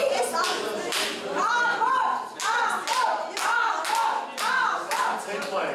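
A crowd clapping in rhythm, about two claps a second, with voices chanting or shouting in time over the claps from about one and a half seconds in.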